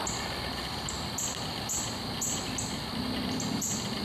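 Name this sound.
chirps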